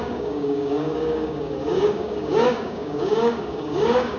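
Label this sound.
race car engine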